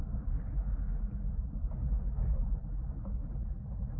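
A car engine running as a low, steady rumble, the car at a standstill after being told to stop.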